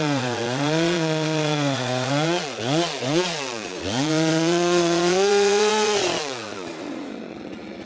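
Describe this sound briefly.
Two-stroke chainsaw making the felling cut at the base of a standing tree.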